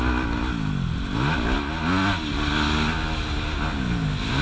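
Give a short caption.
Yamaha YZ250F four-stroke single-cylinder motocross engine, heard from on the bike, revving hard and easing off over and over.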